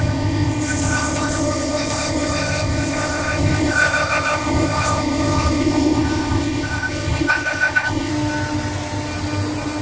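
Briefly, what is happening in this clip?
4-axis CNC router's spindle running with a steady high whine while a fine engraving bit carves a pattern into a wooden workpiece turning on the rotary axis.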